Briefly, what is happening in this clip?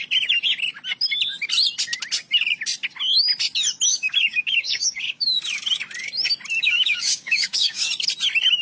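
Oriental magpie-robin (kacer) singing: a fast, varied run of chirps and whistles.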